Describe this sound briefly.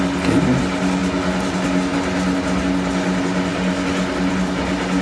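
A steady low machine hum, even in pitch, from a running motor or appliance.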